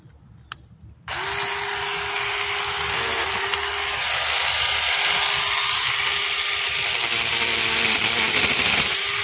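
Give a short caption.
Battery-powered mini chainsaw running with a steady whine in a series of bursts as it cuts through thin shrub stems, its chain left untightened.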